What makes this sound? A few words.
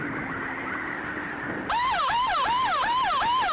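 siren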